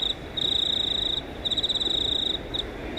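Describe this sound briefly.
A cricket chirping steadily at night.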